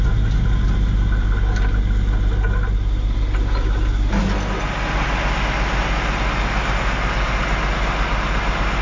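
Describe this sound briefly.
Diesel engine of a lorry-mounted hi-ab crane running steadily as it powers the crane's hydraulics.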